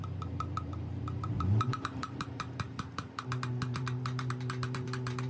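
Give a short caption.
Machine-shop electric motor running with a rapid, even ticking.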